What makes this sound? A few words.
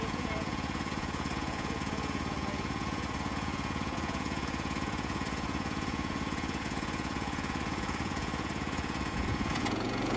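sawmill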